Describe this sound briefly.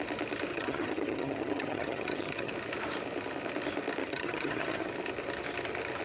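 A sharp click.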